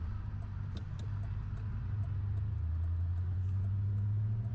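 Car engine and road rumble heard from inside the cabin while driving: a steady low drone that grows a little louder about two seconds in.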